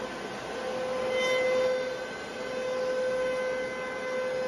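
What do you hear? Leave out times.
Gau Jing four-sided moulder with six cutter spindles running at high speed, its spinning cutter heads giving a steady whine over the rushing noise of boards being planed. The loudness swells and eases several times as the boards pass through the cutters.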